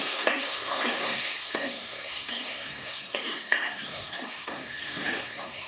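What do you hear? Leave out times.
A slotted metal spatula stirring and scraping vegetables frying in a metal pot, with a steady sizzle under repeated irregular scrapes and clinks of metal on metal.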